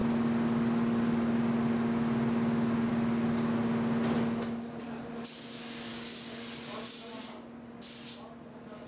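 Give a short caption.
A few knocks.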